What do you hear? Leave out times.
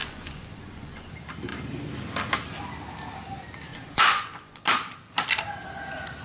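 Hand-held staple gun firing staples into a wooden board: a series of sharp snaps at uneven intervals.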